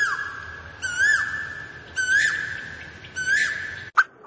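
Asian koel calling: a whistled note repeated about once a second, four times, cut off by a sharp click near the end.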